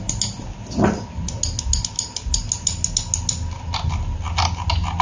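Corsair Katar Pro XT gaming mouse buttons, with Quickstrike mechanical switches, clicked over and over at about five clicks a second. The clicks are light and quiet.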